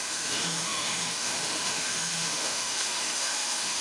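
Onions and garlic frying in a large aluminium pot, a steady even sizzle while they lightly brown.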